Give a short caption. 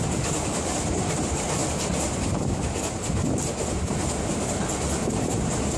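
Running noise of a metre-gauge heritage steam train, heard from an open coach window: a steady rumble of wheels on the track with irregular clacks over the rail joints.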